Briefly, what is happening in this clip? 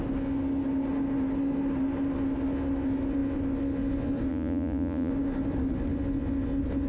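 Personal watercraft engine running at a steady cruising speed.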